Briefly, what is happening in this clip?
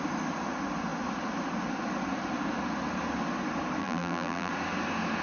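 Road traffic passing through an intersection.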